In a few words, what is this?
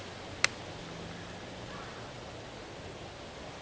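ambience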